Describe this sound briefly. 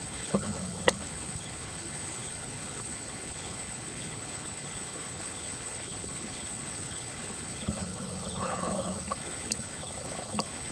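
Forest ambience with a steady high insect drone and faint regular chirps, with scattered light clicks and rustles.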